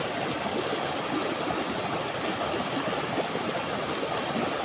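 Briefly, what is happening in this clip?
Steady rush of a river cascading over rocks in a small waterfall, an even, unbroken splashing roar of water.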